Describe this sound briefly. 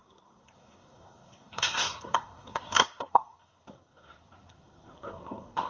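Metallic clicks and clinks of a brake pad's backing plate being worked into the steel anti-rattle clips of a caliper mounting bracket, in short scattered bursts, a few with a brief ring.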